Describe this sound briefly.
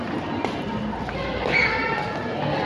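Indistinct voices of people talking nearby.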